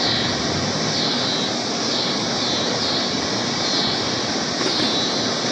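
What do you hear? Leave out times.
Outdoor ambience as a storm approaches.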